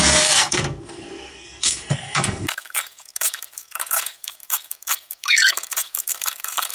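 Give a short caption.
Cordless power driver whirring in two short bursts as it backs out the two screws holding a motherboard in a steel computer case.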